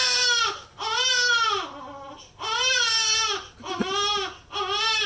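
A baby crying: about five long wails, each rising and then falling in pitch, with short pauses between them.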